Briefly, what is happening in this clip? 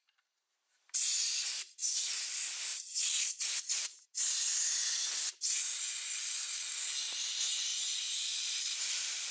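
Compressed air from an air gun with a long brass nozzle hissing through a dishwasher spray arm, blowing paper labels and gunk out of its clogged ports.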